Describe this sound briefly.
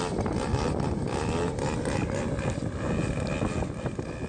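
Yak 54 3D RC airplane's 60cc DLE two-stroke gasoline engine and propeller running in flight.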